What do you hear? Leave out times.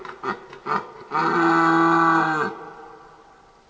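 Red deer stag roaring in the rut: a run of about nine short calls in quick succession, each dropping in pitch.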